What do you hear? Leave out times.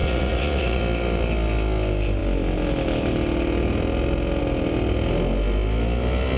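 Falcon XP single-seat ultralight's engine running while the aircraft taxis on grass, its pitch rising and falling with the throttle in slow swings.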